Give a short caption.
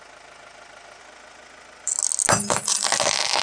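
Car tyre crushing brittle objects on asphalt.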